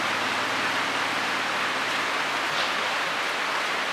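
Heavy rain pouring down as a loud, steady hiss.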